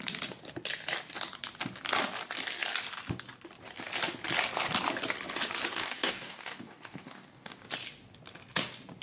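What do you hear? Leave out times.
Clear plastic shrink-wrap being peeled and pulled off a cardboard box, crinkling and crackling continuously with sharp snaps as the film tears and bunches.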